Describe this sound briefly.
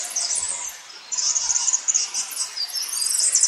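Natural forest ambience.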